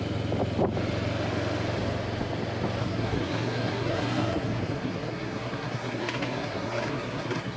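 Honda CB500X's 471 cc parallel-twin engine running steadily under way. About halfway through, the engine note drops to a slower, pulsing beat, with a few light clicks near the end.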